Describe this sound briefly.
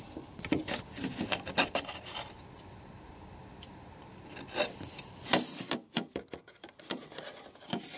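Irregular rubbing, scraping and knocking close to the microphone, with a steady low rumble underneath: handling noise from the recording phone being moved against cloth or nearby surfaces.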